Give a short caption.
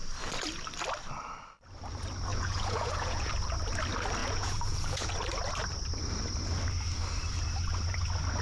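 Close-up splashing, clicks and rustling handling noise.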